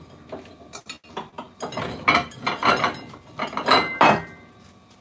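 Dishes clinking and clattering as plates are handled at a kitchen cupboard: scattered light knocks, then a busier run of clatter from about one and a half seconds in, the loudest clack about four seconds in.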